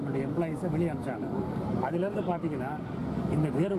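A man speaking steadily in Tamil, one voice talking without pause.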